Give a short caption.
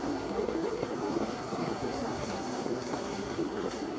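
An InterCity 125 (HST) with Mark 3 coaches rolling over a railway bridge overhead.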